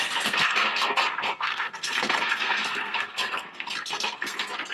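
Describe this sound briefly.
Rotary disc feeder running, its small black wheel-shaped parts tumbling on the spinning disc and clattering continuously against each other and the stainless steel bowl wall.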